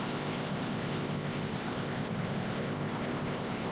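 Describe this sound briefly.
Fountain water splashing and falling in a steady rush.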